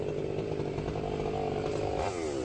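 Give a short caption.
Gas chainsaw bucking a log: the engine revs up to full speed and sags in pitch as the chain bites into the wood, over several cuts in a row.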